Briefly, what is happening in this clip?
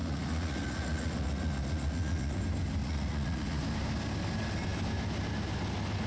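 Two GE C40-9W diesel-electric locomotives passing close by with a deep, steady engine rumble, their wheels clicking over the rail joints.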